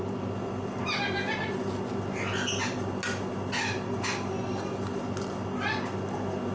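A cat meowing about six times in short, high, arching calls. A sharp click comes about three seconds in, over a steady low hum.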